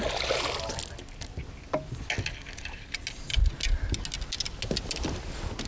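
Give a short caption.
Fishing gear being handled in a boat: scattered clicks, small knocks and rustling, with a few louder rustling stretches.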